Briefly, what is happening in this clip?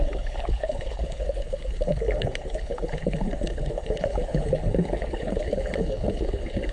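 Muffled underwater sound of water churning and bubbling around a camera held under the surface, a steady crackling wash with no distinct events.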